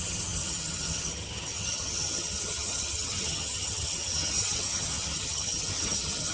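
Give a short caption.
Table saw ripping a long wooden board lengthwise.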